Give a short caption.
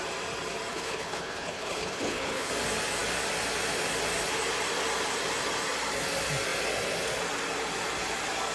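Handheld hair dryer blowing steadily, drying a long-haired cat's fur.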